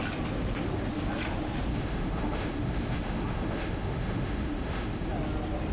Recorded with a Zoom H4N while sitting in Yannian hutong, on the national day of 2019, while most of the center of Beijing was locked down.